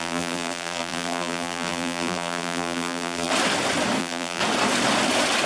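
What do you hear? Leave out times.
Wallender Born cold-water geyser erupting: water gushing up and splashing in its basin with a steady rush and uneven surges.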